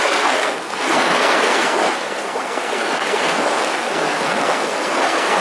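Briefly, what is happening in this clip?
Calm ocean waves washing on a shore.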